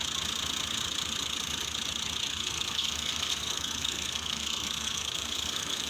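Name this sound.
tractor engine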